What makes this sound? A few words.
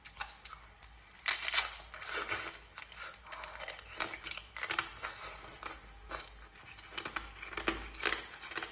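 ice chewing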